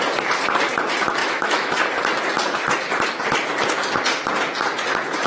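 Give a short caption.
Audience applauding.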